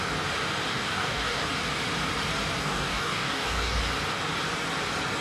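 Vacuum cleaner running steadily, its hose held at a cordless drill to suck up the dust from drilling into the wall. A brief low rumble comes about three and a half seconds in.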